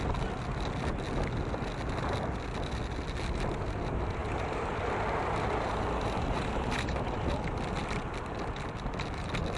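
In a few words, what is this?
vehicle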